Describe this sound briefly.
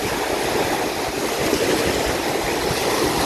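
Ocean surf.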